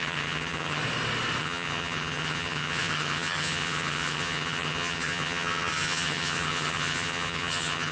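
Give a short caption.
A steady low hum of room noise, with faint soft rustles and a few small clicks as a metal darning needle and yarn are worked back and forth through knitted fabric to weave in a yarn end.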